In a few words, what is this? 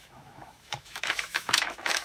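paper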